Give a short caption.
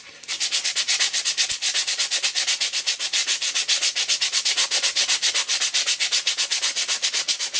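Sandpaper rubbed rapidly back and forth by hand over a steel axe head, scouring off what is taken for a grey phosphate coating left by the acid rust remover.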